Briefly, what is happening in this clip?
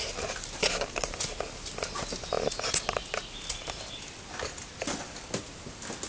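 Footsteps on a hard floor and irregular handling knocks and clicks.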